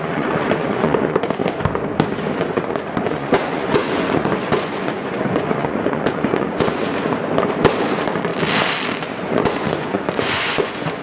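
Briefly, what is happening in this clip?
Many fireworks going off at once across a town: a dense, continuous rattle of distant bangs and crackles with sharper pops standing out, and several brief hissing sounds.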